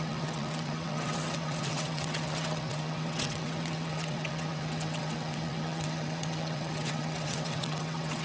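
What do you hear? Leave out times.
Clear plastic cookie bags crinkling and crackling in small irregular bursts as chocolate cookies are bagged and closed by hand, over a steady low hum.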